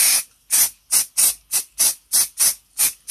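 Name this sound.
spray paint can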